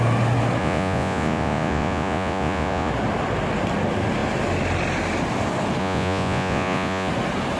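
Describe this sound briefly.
City street traffic.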